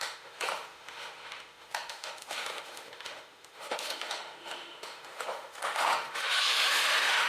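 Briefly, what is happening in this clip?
Plastic fiber optic adapters and a clear plastic blister tray being handled on a tabletop: scattered small clicks, taps and rustles.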